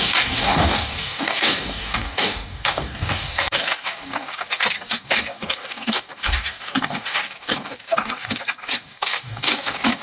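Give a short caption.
Irregular plastic clicks, taps and clattering as an HP DeskJet Ink Advantage inkjet printer is unscrewed and its plastic casing is handled and lifted off.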